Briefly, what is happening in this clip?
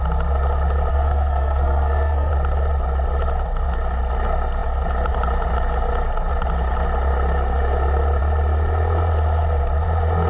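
KTM 525 EXC's single-cylinder four-stroke engine running hard off-road, its revs rising and falling with the throttle several times.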